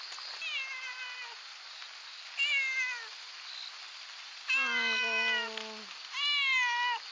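Orange-and-white stray cat meowing four times, each call sliding down in pitch; the third is lower and the longest. Steady rain patters underneath.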